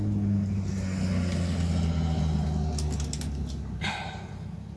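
Low, steady rumble of a motor vehicle that fades down about four seconds in. A few light clicks of small parts being handled come about three seconds in.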